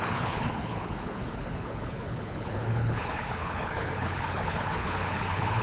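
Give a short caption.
Road traffic: pickups and large motorhomes towing horse trailers drive past, engines running and tyres on the pavement.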